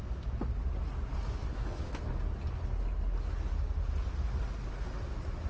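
Wind buffeting the microphone in a steady low rumble, over the wash of open-ocean waves and the churn of water around the stern of a sportfishing boat.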